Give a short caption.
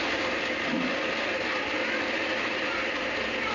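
Electric mixer grinder dry-grinding oats, sugar and cashew nuts to a fine powder in its steel jar.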